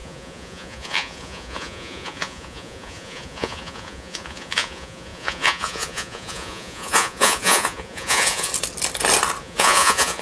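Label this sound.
wallet snap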